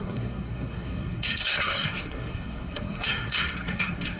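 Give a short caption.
Metal wrench clinking and clicking against steel bolt heads and the generator's sheet-metal frame while the muffler bolts are snugged tight.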